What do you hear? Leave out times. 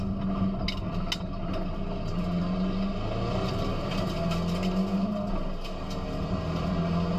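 SEAT León Supercopa race car engine at full racing pace, heard from inside the cabin, revs climbing and dropping over and over through gear changes and corners, with road noise and a few sharp clicks.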